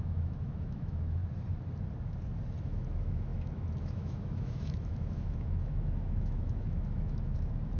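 Steady low rumble of a car's cabin, engine and road noise heard from inside the car, with a few faint clicks over it.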